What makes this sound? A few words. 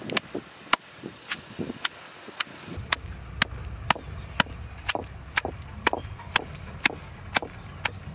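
mortar and pestle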